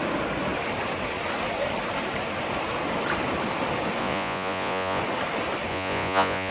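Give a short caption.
Shallow stream water running steadily.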